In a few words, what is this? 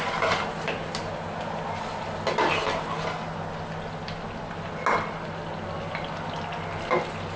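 spatula stirring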